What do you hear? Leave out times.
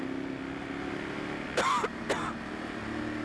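Ducati 848 EVO's L-twin engine idling at a standstill.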